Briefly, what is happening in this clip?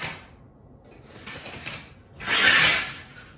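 Dry scraping strokes on a hexagon mosaic tile floor as a spirit level is slid into place on the tiles and a pencil line is marked along it.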